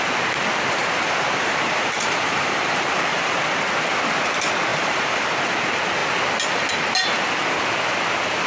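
Wood fire burning in a small steel fire pit, a steady hiss with scattered sharp cracks, the loudest of them coming in a quick cluster about six to seven seconds in.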